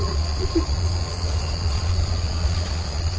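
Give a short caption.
Insects droning in one steady high-pitched chorus over a low steady rumble, with a few faint clicks.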